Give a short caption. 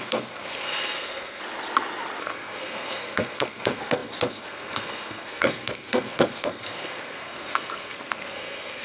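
Claw hammer tapping the handle of a screwdriver held point-down on an ostrich egg, chipping a hole through the thick shell.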